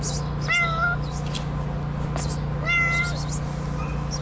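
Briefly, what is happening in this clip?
Cat meowing again and again, about a dozen meows that bend up and down in pitch.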